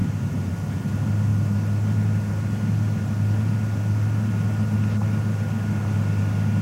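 Engine of a WWII T-16 tracked carrier driving across a field: a steady low drone that holds one pitch, with a faint click about five seconds in.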